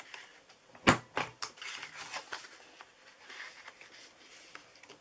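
Stampin' Up Detailed Trio Punch rounding a corner of cardstock: one sharp snap about a second in, followed by a few lighter clicks and the rustle of the card being shifted and repositioned in the punch.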